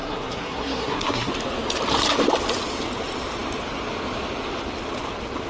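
Steady rushing of flowing stream water, with a few brief knocks and a short louder burst about two seconds in.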